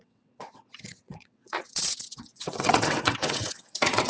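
A few light clinks of a gold chain necklace with acrylic teardrop pieces being lifted off a velvet display, then, about two seconds in, loud crackling and crinkling of clear plastic packaging being handled.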